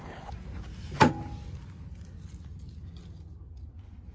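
Packaging being handled during an unboxing: faint rustling and small ticks, with one sharp clack about a second in that leaves a brief ringing tone.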